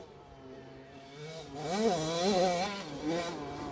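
A KTM SX 85's two-stroke motocross engine revving up and down several times, faint at first and louder from about two seconds in.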